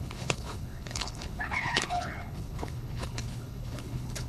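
A chicken calls once, briefly and faintly, about one and a half seconds in, over scattered faint clicks.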